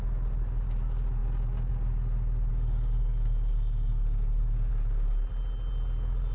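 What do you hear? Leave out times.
Heavy truck's diesel engine and road noise heard from inside the cab while driving: a steady low drone.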